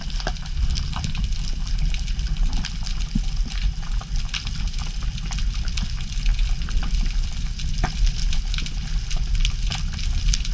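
Underwater ambience over a rocky sea floor: a steady low rumble of water with dense, irregular crackling clicks.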